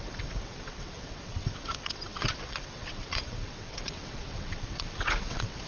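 Handling noise from a handheld camera: fingers rubbing and tapping on its body close to the microphone, giving an irregular scatter of sharp clicks and rustles, a few of them louder.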